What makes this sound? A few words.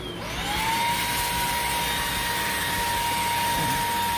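vacuum cleaner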